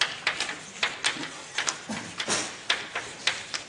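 Chalk writing on a blackboard: a quick, irregular run of sharp taps and short scratches as letters are written.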